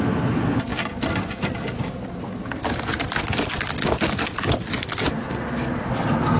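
An excited calico cat scraping at the wire mesh of its pen. A few light clicks lead into a fast, rasping metallic clatter that runs for about two and a half seconds from about two and a half seconds in, then stops suddenly.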